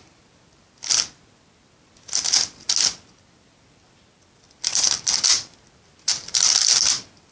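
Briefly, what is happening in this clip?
A 3x3 speed cube being turned fast by hand: its layers clack in short flurries of rapid turns separated by brief pauses.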